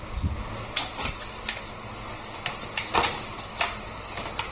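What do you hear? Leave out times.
Paper scraps and card pieces being handled and laid down on a cutting mat.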